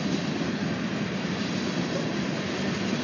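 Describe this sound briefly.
Empty coal hopper cars of a freight train rolling past: a steady rumble of steel wheels on rail.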